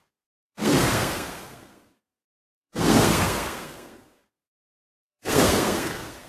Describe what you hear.
Water Whoosh
swash, woosh, swhish, swish, swosh, water, whoosh